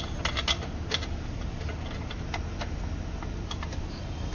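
Sharp, uneven clicks and clinks of tools and parts being handled under a car: a quick run of them in the first second, then a few single ones spread out, over a steady low hum.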